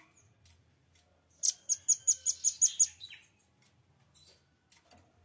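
Velvet-fronted nuthatch calling: one quick run of about eight sharp, very high chipping notes, lasting about a second and a half, a couple of seconds in.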